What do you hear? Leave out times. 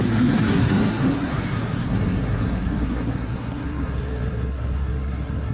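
Street traffic: a steady hum of motor vehicles.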